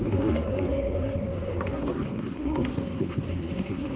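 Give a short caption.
Kobelco SK210HD excavator's diesel engine running under load, with a high hydraulic whine that wavers and swells as the boom and bucket work. Stones and soil crunch and rattle in the bucket now and then as it digs.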